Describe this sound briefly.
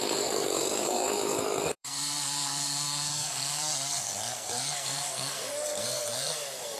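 Chainsaw cutting teak wood, the engine pitch rising and falling again and again as it revs into and out of the cut.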